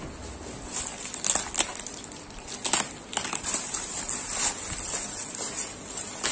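Thin black plastic bag wrapped around a parcel crinkling and crackling as hands tear it open, in irregular bursts of rustle from about half a second in.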